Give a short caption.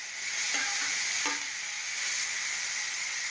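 Chopped tomatoes sizzling as they hit hot oil in a steel kadai.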